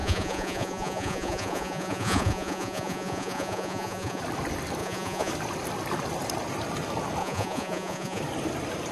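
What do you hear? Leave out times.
Shallow rocky creek flowing, a steady rushing and trickling of water over stones.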